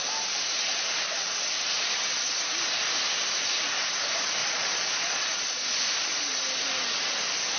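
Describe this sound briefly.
Safety valves of Ivatt Class 2MT 2-6-2T tank engine No. 41241 blowing off: a loud, steady hiss of escaping steam, the sign that the boiler is at full working pressure while the engine stands.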